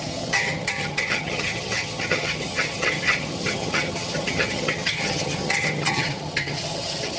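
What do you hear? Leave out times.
Metal spatula scraping and clanking against a wok as Maggi goreng noodles are stir-fried, with many quick knocks over a steady sizzle. A steady low hum runs underneath.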